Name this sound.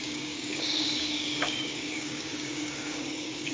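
water spray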